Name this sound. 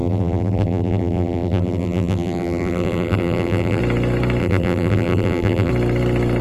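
car exhaust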